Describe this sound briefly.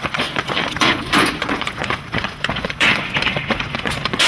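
Running footsteps and a scuffle on pavement: a quick run of knocks and clatter.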